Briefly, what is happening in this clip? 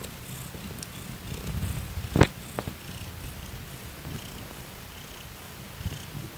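Soft, steady purring of a mother cat nursing her 10-day-old kittens.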